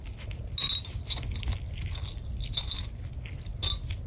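Steel ratchet parts clinking together as they are handled: a sharp metallic clink with a short ringing tone about a second in, then a few lighter taps and clicks.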